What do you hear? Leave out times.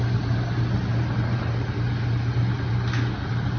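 Homemade magnet-engine rig running: a small 12 V electric motor spinning a 5 kg flywheel and crankshaft, a steady mechanical hum.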